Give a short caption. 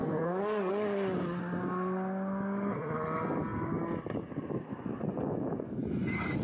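Skoda Fabia Rally2 evo rally cars driven hard, their turbocharged four-cylinder engines revving up and dropping in pitch through quick gear changes, over steady tyre and road noise.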